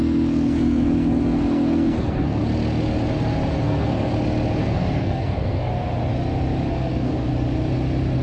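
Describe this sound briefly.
Suzuki KingQuad 700 ATV's single-cylinder four-stroke engine running under way, heard from the rider's seat.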